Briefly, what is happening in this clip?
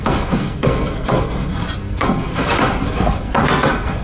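Chalk writing on a blackboard: a string of short taps and scratchy strokes as symbols are written.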